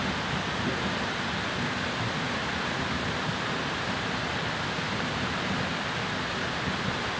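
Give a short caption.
Steady hiss of rushing water with no distinct events.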